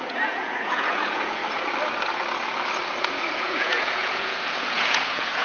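Outdoor football-pitch ambience: a steady background hiss with faint, distant voices of players and spectators, and a few light knocks.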